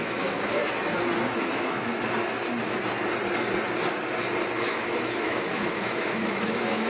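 Hot oil sizzling steadily as coated pieces fry in a pan.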